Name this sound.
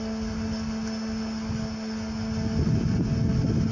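machinery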